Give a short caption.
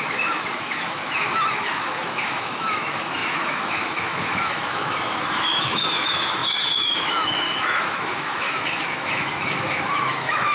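Many birds calling at once, short overlapping calls with a few repeated higher calls standing out.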